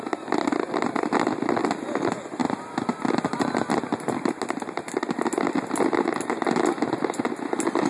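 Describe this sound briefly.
Aerial fireworks bursting and crackling in rapid, overlapping bangs and pops.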